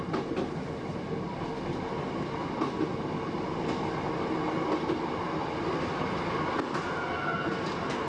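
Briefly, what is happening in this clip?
Shin-Keisei 8000 series electric train running along the line, heard from the driver's cab.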